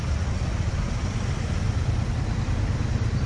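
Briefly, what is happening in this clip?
Steady wind rumble and road noise from an action camera on a moving scooter in traffic.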